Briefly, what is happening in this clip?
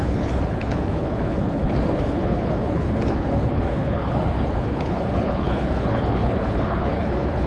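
Busy ambient noise of a crowded open-sided store yard: indistinct voices over a steady low traffic or engine hum, with a few faint knocks.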